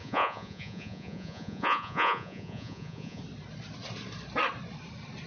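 Small dogs barking, about six short barks spread out, some coming in quick pairs.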